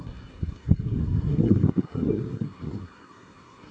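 Wind buffeting the microphone: a gusty low rumble that starts about a second in and dies down about three seconds in.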